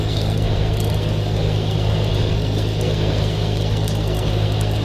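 Steady low drone of an engine running at idle.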